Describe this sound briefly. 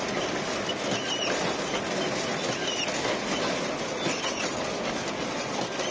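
New Holland BB940A large square baler at work, its pickup and feeder mechanism clattering with a continuous metallic rattle and fine regular clicking.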